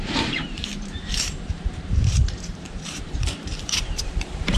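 Fillet knife cutting through the thick-scaled skin of a chilled black drum: a faint, irregular run of small crackling scrapes and clicks, with a couple of low thuds partway through.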